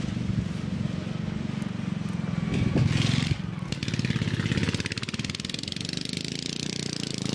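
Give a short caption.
Racing lawn tractor's 12 hp Briggs & Stratton single-cylinder flathead engine running hard under way, with a rapid, staccato exhaust beat.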